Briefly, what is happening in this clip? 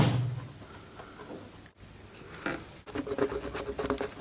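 Writing by hand: a marker on a whiteboard and a pen moving across paper in quick strokes, heard in short takes that cut off abruptly.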